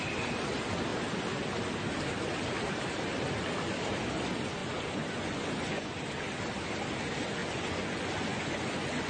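Muddy floodwater rushing down a street, a loud, steady wash of water noise.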